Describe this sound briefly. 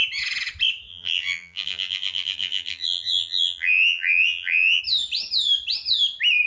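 Chinese hwamei (Garrulax canorus) singing loudly in long, dense rolling phrases of fast sweeping whistles and rapid trills, broken by a few short pauses.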